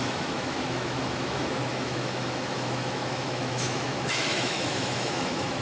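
Bottled-water production line machinery running: a steady mechanical drone with a low hum, and a hiss that comes in about three and a half seconds in.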